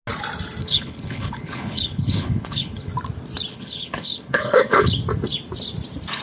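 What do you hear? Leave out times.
Chickens clucking.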